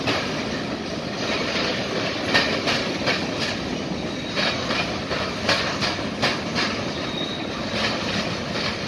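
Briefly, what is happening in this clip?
CN freight train of covered hopper cars rolling past, the steel wheels banging and clattering irregularly as they cross a railroad diamond.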